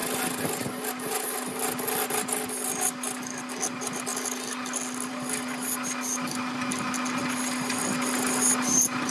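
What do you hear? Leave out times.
Wood lathe running with a steady hum while a turning tool cuts the spinning epoxy-resin and bamboo-root blank, giving a continuous scraping hiss that swells and eases as the cut varies.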